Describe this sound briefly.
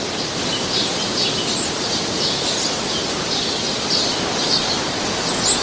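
Outdoor nature ambience: birds chirping in many short, high calls over a low steady hiss.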